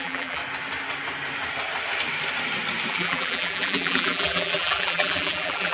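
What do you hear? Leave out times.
Model electric multiple unit running along model railway track.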